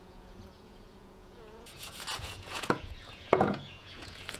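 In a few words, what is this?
honeybee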